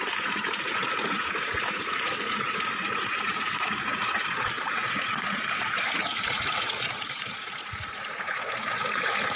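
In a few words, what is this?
pouring water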